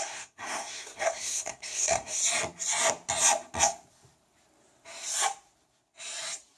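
Felt-tip marker scratching across paper in quick drawing strokes, about three a second for roughly four seconds, then two separate longer strokes.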